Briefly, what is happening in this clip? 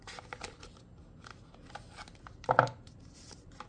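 Hands handling phone-box packaging and its contents: light paper and cardboard rustles and small clicks.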